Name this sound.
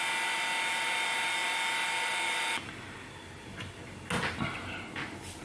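heat gun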